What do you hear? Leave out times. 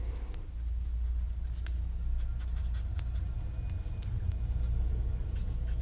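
Alcohol markers being handled and drawn with: a few sharp clicks from caps and marker barrels, and short stretches of scratchy rubbing of a marker on paper, over a low steady hum.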